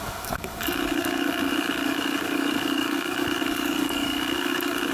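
Steady hum of a boat's engine heard through the water by an underwater microphone, cutting back in less than a second in, with a few faint clicks.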